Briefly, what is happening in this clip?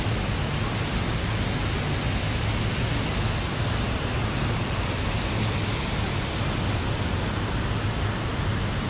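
Waterfall plunging over a cliff into a rocky pool: a steady rush of falling water.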